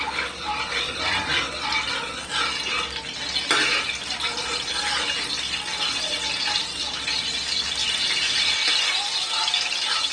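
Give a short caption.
Cooking oil heating in an aluminium wok, crackling and sizzling.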